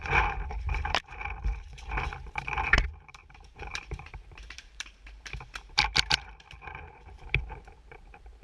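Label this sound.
paintball marker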